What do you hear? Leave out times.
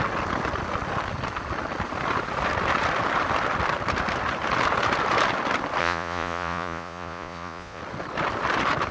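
Wind rushing over the microphone of a moving motorcycle, with road noise beneath.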